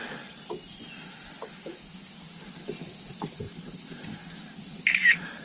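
Smartphone camera shutter click about five seconds in, over small scattered handling clicks. A low thump comes right at the end.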